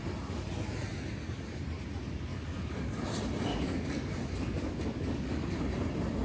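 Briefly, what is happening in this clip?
Freight train cars (tank cars, hoppers and boxcars) rolling past close by: the steady noise of steel wheels on the rails, swelling and easing slightly as the cars go by.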